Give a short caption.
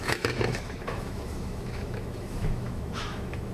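Light clicks and clatter of multimeter test probes and their leads being handled and set on the circuit board's pads.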